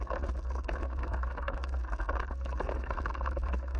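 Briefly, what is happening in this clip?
Steady rumble and rattle of a dog-pulled wheeled rig rolling over a rough forest track, heard through a camera mounted on the rig's handlebar, with wind buffeting the microphone.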